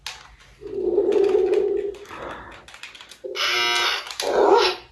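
Light plastic clicks and taps from a handheld toy game being worked with a stylus, with a steady low vocal sound about half a second in and a second, brighter vocal sound about three and a half seconds in.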